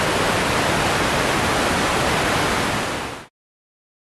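A loud, steady hiss of static-like noise, even across all pitches, cutting off about three and a half seconds in.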